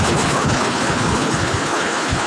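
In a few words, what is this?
ocean waves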